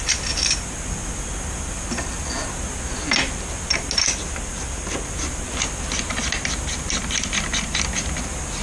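Scattered light clicks, taps and scrapes of small metal parts being handled on a MIG welding torch, with two sharper clicks near the middle.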